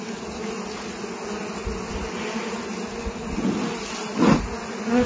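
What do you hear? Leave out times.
Honey bees buzzing over an open hive, a steady faint hum.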